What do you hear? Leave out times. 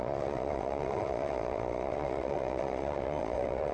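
Singapore MRT Circle Line train running between stations, heard from inside the carriage: a steady rumble and rush of wheels and traction motors.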